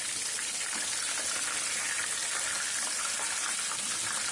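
Marinated chicken pieces frying in hot oil in a pan: a steady sizzle with fine crackling.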